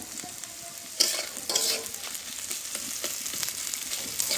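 Sliced onions sizzling steadily in hot oil in a metal karahi, with a metal spatula scraping and stirring them against the pan. The scraping is loudest about a second in and again near the end.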